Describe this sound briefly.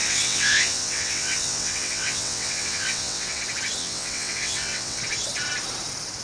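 A cicada singing.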